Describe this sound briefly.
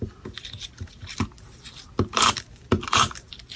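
Handheld tape runner rolling adhesive onto the back of a small paper card: a dozen or so short strokes at uneven intervals, with paper being handled.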